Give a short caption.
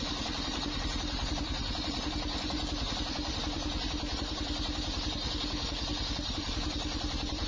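The engine of a mobile circular sawmill running steadily and turning the circular saw blade by belt, while the blade rips a plank from an old coconut-wood log.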